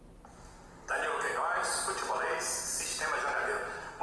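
Almost a second of quiet room tone, then from about a second in a person's voice talking over a remote call link, thin and narrow like a telephone line.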